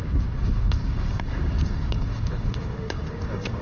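A plastic pickleball being hit with paddles and bouncing on the hard court: several sharp, hollow pops spaced irregularly, the loudest about one and a half seconds in.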